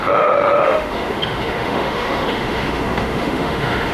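A single bleat from a farm animal, under a second long, shortly after the start, over a faint steady outdoor background.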